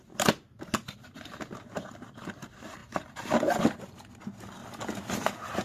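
Cardboard product box being opened by hand: irregular rustling, scraping and clicks of card flaps and a folded card insert, with a sharp snap about half a second in.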